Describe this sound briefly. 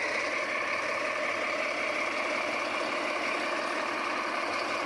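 Radio-controlled model dump truck running with a steady whine.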